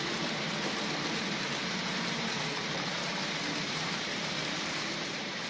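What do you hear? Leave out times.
N-scale model train running on the track.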